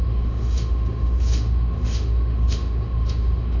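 Hair-cutting scissors snipping into the ends of a lock of hair, point cutting: a run of about eight small, crisp snips starting about half a second in, over a steady low hum.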